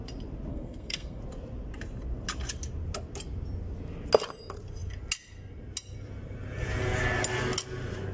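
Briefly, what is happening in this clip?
Scattered metallic clicks and clinks of steel coil springs and hand tools being worked on a drum-brake backing plate while the rear brake shoe hardware is refitted.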